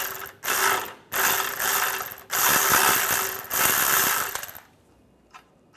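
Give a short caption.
Ratchet work on the rusted 15 mm exhaust flange nuts. First come scattered clicks and a few short squeaks of metal on metal.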